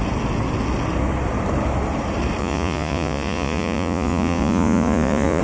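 Street traffic heard while walking: a passing vehicle's engine running under a steady noisy background, growing louder in the last couple of seconds as it approaches.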